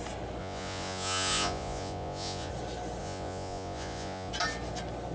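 Aluminium shower-door track hardware being handled: a short scrape about a second in, then one sharp click near the end.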